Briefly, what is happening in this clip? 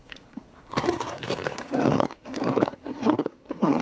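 Crushed ice being chewed and crunched between the teeth, close to the microphone.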